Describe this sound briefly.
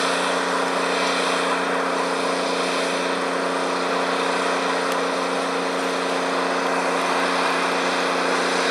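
Canadian Pacific F-unit diesel locomotive 1401 and its train running as they approach slowly. The diesel engines give a steady, unchanging hum over a haze of running noise.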